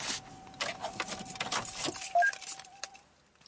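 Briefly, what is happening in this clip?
Car keys jangling and clicking.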